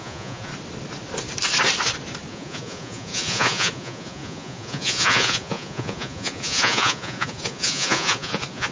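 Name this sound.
paper pages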